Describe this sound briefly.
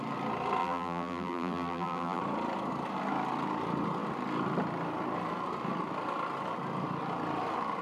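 Oreck Orbiter XL Pro orbital floor machine running steadily, its motor driving a bonnet pad over carpet during bonnet cleaning.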